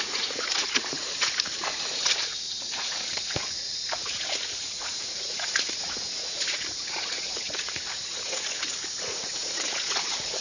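Footsteps pushing through dense grass and brush, with stems and leaves swishing and crackling in a quick irregular run, over a steady high hiss.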